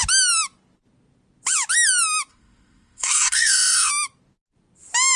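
A high squeaky whining sound, four times about a second and a half apart. Each call rises and then falls in pitch.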